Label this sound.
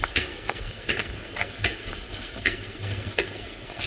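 bouncing ball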